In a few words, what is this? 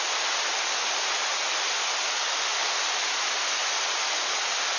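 outdoor ambience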